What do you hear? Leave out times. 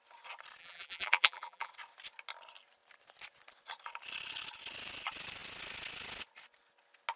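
Hand sanding of a wooden block with sandpaper wrapped around a paint stick.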